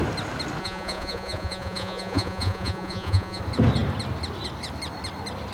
Poznan, Jana III Sobieskiego housing estate - hyped birds
a bunch of excited birds swarming on the top of a residential building.